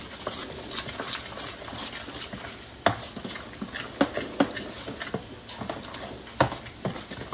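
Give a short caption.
Thick, wet mush of soaked puppy kibble being mixed in a plastic tub.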